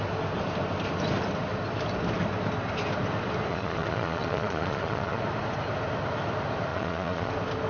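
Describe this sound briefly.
Scania R500's V8 diesel engine running steadily at cruising speed, heard inside the cab together with road noise.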